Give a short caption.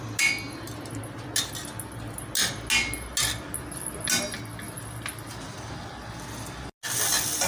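Chopped onions and garlic frying in oil in a stainless steel pan, with a metal spatula clicking and scraping against the pan as they are stirred.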